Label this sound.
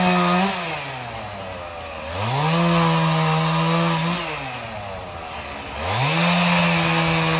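chainsaw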